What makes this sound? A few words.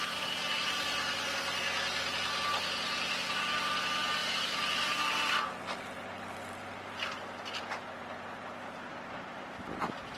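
sawmill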